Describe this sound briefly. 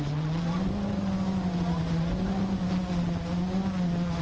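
Multirotor drone's motors and propellers humming close to the onboard camera, the pitch wavering up and down as it manoeuvres.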